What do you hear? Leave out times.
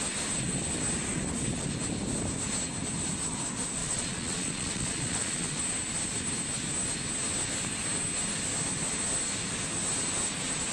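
Twin J85 turbojet engines of a Cessna A-37 Dragonfly running as it taxis, a steady high-pitched whine over a broad rush of jet noise.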